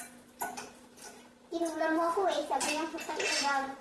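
Spoons and forks clinking a few times against ceramic dinner plates as people eat. From a little under halfway in, a woman's voice talking is louder than the clinks.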